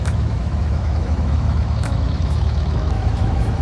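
Diesel engine of an abra, a wooden Dubai Creek water taxi, running steadily with a low rumble while the boat is under way.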